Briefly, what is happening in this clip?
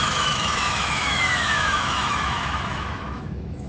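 Circular saw, mounted in a homemade sled, nibbling out a lap joint in a board. The saw starts suddenly and runs loud and steady.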